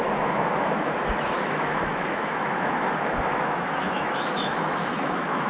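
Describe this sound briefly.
Outdoor ambience.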